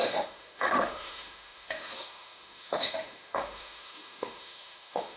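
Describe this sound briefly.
Sliced tomatoes and onions sizzling in oil in a steel pot, with a steady hiss. A metal spoon scrapes and knocks against the pot as they are stirred.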